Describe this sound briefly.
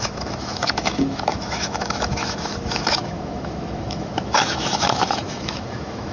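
Handling of a cardboard knife box, a paper insert and a plastic bag: a string of crackling rustles and sharp clicks.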